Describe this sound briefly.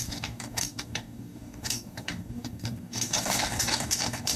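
Soda-can gamma Stirling engine running, its crank and wire linkage clicking rapidly and evenly like typing.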